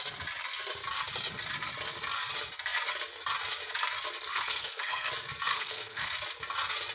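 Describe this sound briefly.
Wind-driven bird- and rat-scaring rattle (giraka) made from a metal can, clattering as its vane spins in the wind.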